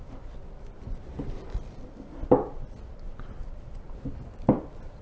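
Sticky rye-flour sourdough dough being folded and pressed on the counter by hand: soft squelchy slaps and rubbing, with a spongy sound as the gassy dough deflates. There are a few slaps, the loudest about halfway through.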